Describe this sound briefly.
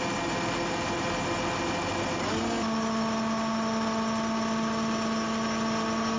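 Engine of the machine driving a hydraulic stump auger, running steadily with a constant hum.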